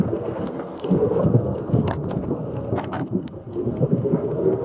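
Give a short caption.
Water noise from a camera at the waterline and under water.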